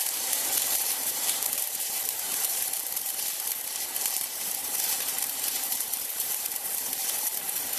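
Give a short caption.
Stick (shielded metal arc) welding with a 2.6 mm Nikko Steel RD-460 electrode on a repaired Rhino inverter welder.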